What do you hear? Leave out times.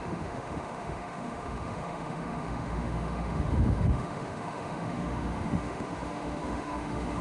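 Steady mechanical hum from a Payne PH13 heat pump's outdoor unit while its fan stands still.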